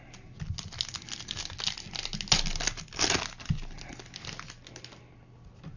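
Foil wrapper of an Upper Deck Series 1 hockey card pack being torn open and crinkled. The crackling is loudest in the middle and dies away about four and a half seconds in.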